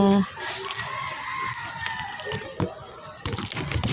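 Monstera vine being pulled off a tree trunk, its clinging roots tearing from the bark in a few sharp snaps and rips, mostly in the last second or so.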